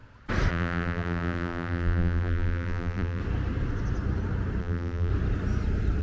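A steady low rumble that starts suddenly about half a second in, after a moment of near quiet.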